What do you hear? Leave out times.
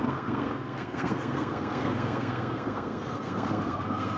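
Honda XL650V Transalp's V-twin engine running as the motorcycle is ridden along a rough dirt track, its note rising and falling with the throttle.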